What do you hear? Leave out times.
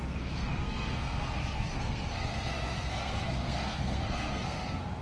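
Jet aircraft flying past.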